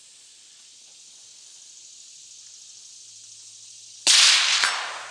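Rifle fire: two sharp shots about half a second apart, a little over three and a half seconds in, the first the louder, each followed by a long fading echo.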